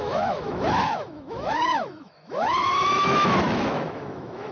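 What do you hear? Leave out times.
FPV quadcopter's electric motors and propellers whining, the pitch swooping up and down with the throttle.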